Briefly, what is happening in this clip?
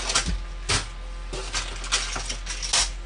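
Clear plastic bag of miniature sprues rustling and crinkling as it is handled and set down on a cutting mat.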